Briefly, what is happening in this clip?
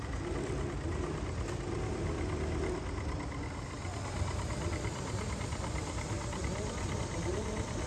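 Diesel engines of vintage tractors running steadily as the tractors drive slowly past, a red Massey Ferguson's engine nearest.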